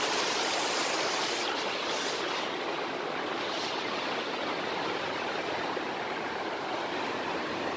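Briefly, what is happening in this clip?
Small forest waterfall: white water rushing and splashing steadily over rocks.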